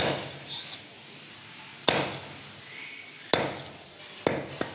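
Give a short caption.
Meat cleaver chopping through a whole fish on a round wooden chopping block, cutting it into steaks.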